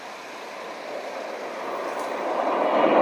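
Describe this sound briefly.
Display-team jet aircraft passing overhead, their engine noise swelling and fading over three passes.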